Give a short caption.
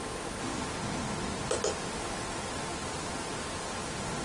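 Computer mouse button clicking, about six clicks at irregular gaps, each a quick press-and-release double tick.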